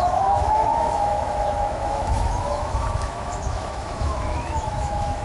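Civil defence siren wailing in a slow rise and fall, the Swiss 'general alarm' signal. Birds chirp faintly over it.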